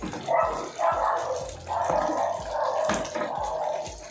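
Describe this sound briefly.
Thick caldereta sauce bubbling and popping as it simmers in a wok, with a low even pulsing underneath.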